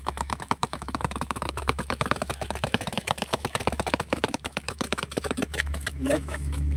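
Rapid, continuous patter of running shoes tapping on an asphalt road during a quick-stepping running drill, several footfalls a second, over a low steady hum. It cuts off suddenly near the end.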